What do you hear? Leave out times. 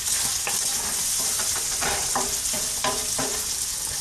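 Bacon, onions and garlic sizzling as they fry in a pan, a steady hiss throughout.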